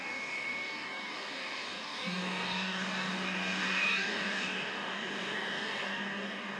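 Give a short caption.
Boeing 767-300 jet engines spooling up: a whine of several tones climbing slowly in pitch, while the aircraft is coupled to a pushback tug.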